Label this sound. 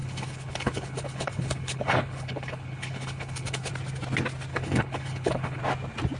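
dishes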